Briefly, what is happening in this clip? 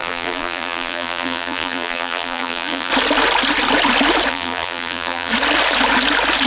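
Water running and trickling over granite paving stones into a shallow stone-paved pool, a steady rush.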